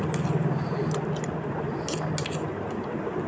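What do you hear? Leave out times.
A man eating from a steel plate: a spoon scraping and clicking against the plate, and chewing, with scattered small clicks over a steady background noise.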